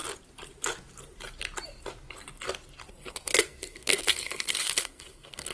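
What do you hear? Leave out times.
Close-miked crunching and chewing of a Korean corn dog's crispy deep-fried coating: irregular crackling bites.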